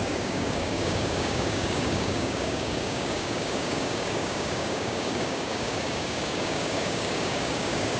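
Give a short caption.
Ocean surf.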